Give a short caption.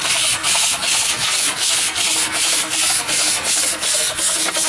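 Miniature steam locomotive running.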